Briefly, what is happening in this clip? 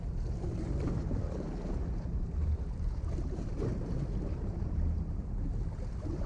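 Wind buffeting the microphone over big waves washing against a rocky sea shore, a steady rushing noise.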